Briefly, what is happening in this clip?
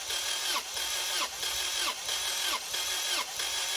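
Starter motor cranking a Honda H22 four-cylinder engine that does not fire, with a compression gauge fitted to cylinder two.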